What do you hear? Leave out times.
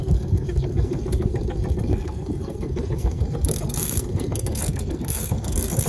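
Fishing reel being cranked against a hooked trout, its gears whirring, over the steady low rumble of the boat's motor.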